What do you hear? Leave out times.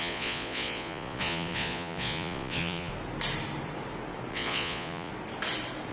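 About a dozen sharp slaps or knocks at an uneven pace, each ringing briefly in a bare, hard-floored room, over a steady hiss.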